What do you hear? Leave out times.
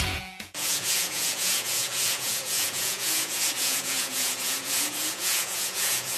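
Sandpaper on a sanding block rubbed back and forth over high-build primer on a car's steel body panels: a fast, even rasp of strokes, block-sanding the primer smooth before the next coat. It comes in three stretches, each quieter than the one before.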